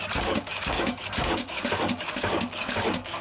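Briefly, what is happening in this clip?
Old Ruston stationary diesel engine running at a steady speed, giving an even, rhythmic beat over a constant low hum.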